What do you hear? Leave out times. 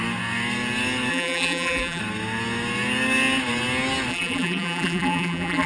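Supercharged Arctic Cat 800 two-stroke snowmobile engine under throttle in deep snow, its revs rising and falling again and again.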